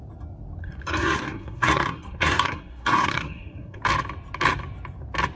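Makita DHS680 cordless circular saw's blade pushed round by hand in short strokes, about two a second from half a second in, each turn bringing a brief whir from the geared drive and motor. It is a check after reassembly that the blade turns freely, and it turns without grinding.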